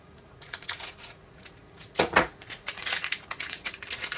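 Crinkling and crackling of a small paper powder packet being handled and opened: a run of crisp crackles with one louder crunch about two seconds in.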